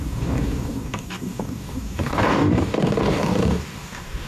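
A man's low, drawn-out strained groan a little over two seconds in, lasting over a second, with a couple of light knocks before it.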